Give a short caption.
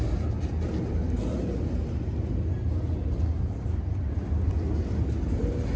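Double-stack intermodal freight train's loaded well cars rolling past close by: a steady low rumble of steel wheels on rail, growing a little louder, with faint scattered clicks higher up.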